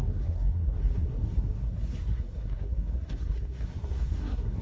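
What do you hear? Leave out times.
A car's engine and tyre rumble heard from inside the cabin, steady and low.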